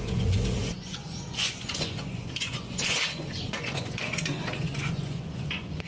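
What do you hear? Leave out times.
Metal tools and engine parts clinking and knocking against the casing of a small gasoline water-pump engine while it is taken apart by hand.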